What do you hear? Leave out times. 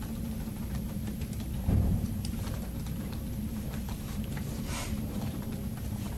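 Steady low hum and room noise of a lecture recording.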